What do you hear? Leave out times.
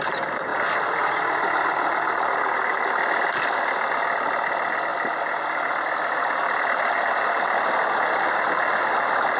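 Kubota tractor's diesel engine running while its converted rotary tiller cuts and throws soil along an earth levee.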